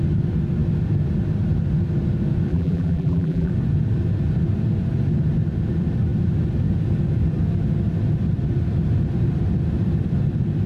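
Steady low drone of a Boeing 747-8's GEnx-2B turbofan engines and the rush of air, heard inside the passenger cabin beside the wing, in flight shortly after takeoff.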